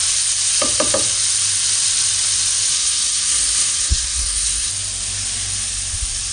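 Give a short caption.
Chopped tomatoes and onion-spice masala sizzling steadily in hot oil in a frying pan over a high flame, cooking down into a sauce.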